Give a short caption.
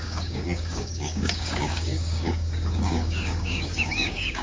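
Pigs in a pen grunting and calling irregularly.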